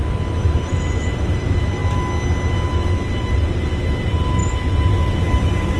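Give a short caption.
EH500 electric freight locomotive hauling a container train slowly past, with a low rumble of wheels and running gear that grows louder as it draws level.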